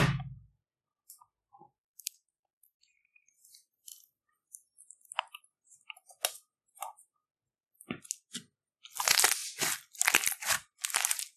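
Fluffy slime being stretched and squeezed by hand, its trapped air crackling and popping. One loud thud just after the start, then scattered small pops, then dense, continuous crackling from about nine and a half seconds in as the slime is kneaded.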